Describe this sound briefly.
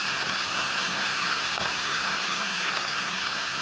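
Water pouring and splashing steadily from the spouts and sprays of a children's water-park play structure, falling close around the camera.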